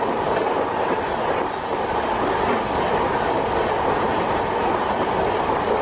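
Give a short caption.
Indian Railways express train's LHB passenger coaches rushing past at speed: steady loud rolling and wheel clatter on the rails.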